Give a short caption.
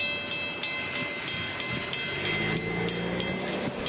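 Railroad grade-crossing signal bells ringing continuously with the gates down, several bells overlapping in a fast, even clang. They include a Western-Cullen-Hayes mechanical bell.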